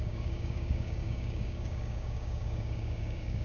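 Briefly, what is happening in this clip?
Motorcycle engine running on the move, heard from the bike itself.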